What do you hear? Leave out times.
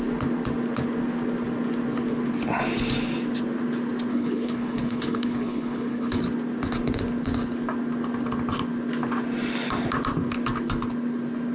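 Light clicks and scratches of a plastic spudger prying at the glued seam of a Sony WF-1000XM4 earbud's shell.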